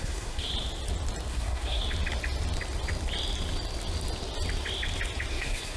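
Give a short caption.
Songbirds singing, the same short phrase over and over.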